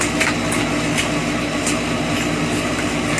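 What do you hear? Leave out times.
Steady low mechanical hum, with a few faint, scattered clicks.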